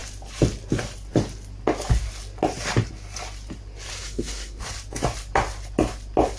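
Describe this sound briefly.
A wooden spoon stirring a thick grated-courgette batter in a mixing bowl: soft wet scraping.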